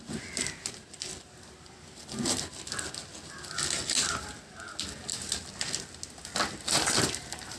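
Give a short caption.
Scattered short knocks and clicks with brief rustling in between.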